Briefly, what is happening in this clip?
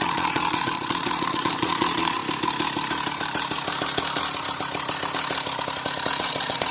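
Husqvarna 65 two-stroke 65cc chainsaw engine: a couple of clicks.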